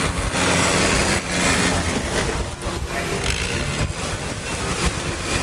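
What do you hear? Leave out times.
A motor or engine running steadily with a low hum.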